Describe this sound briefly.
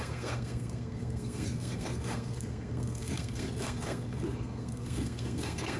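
Santoku-style knife cutting raw sirloin steak into chunks on a plastic cutting board: irregular soft knocks of the blade meeting the board, with a steady low hum behind.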